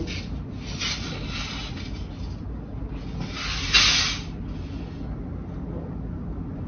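Soft rustling swishes from hands working at a wooden floor loom's harness and heddles, three of them, the loudest about three and a half seconds in, over a low steady room hum.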